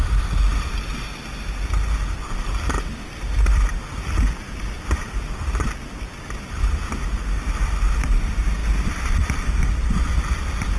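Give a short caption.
Skis sliding and scraping over groomed snow, an uneven hiss that swells and fades with each turn, over a steady low rumble of wind on the camera's microphone. A few sharp clicks break in here and there.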